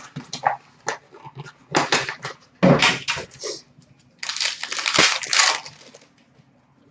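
Hockey card packs being torn open and cards handled: short bursts of wrapper rustling and crinkling with pauses between, and one sharp tap a little past the middle.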